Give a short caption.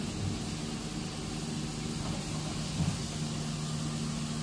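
Collated screw assembly machines running steadily: a constant low hum under a hiss, with a few faint clicks now and then.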